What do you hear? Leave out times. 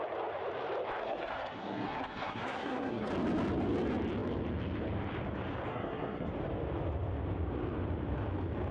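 Jet noise from a USAF F-16 Fighting Falcon in display flight.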